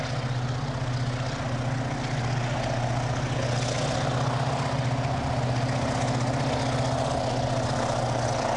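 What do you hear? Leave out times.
Diesel-electric freight locomotive engine running under power, a loud, steady low drone that holds evenly throughout.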